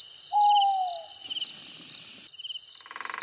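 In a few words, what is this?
cricket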